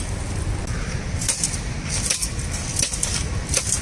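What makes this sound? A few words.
knife chopping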